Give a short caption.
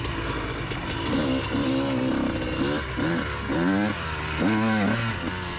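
Dirt bike engine heard from the rider's position, its pitch climbing and dropping again and again as the throttle is opened and eased off.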